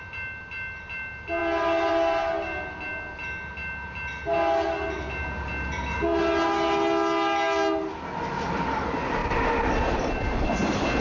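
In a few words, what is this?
train horn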